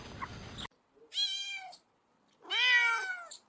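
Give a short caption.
A string of different animal calls, one after another.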